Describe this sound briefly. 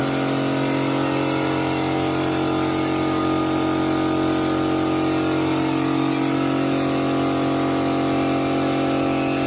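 Portable electric air compressor running with a steady hum, under the hiss of a gravity-feed spray gun spraying paint.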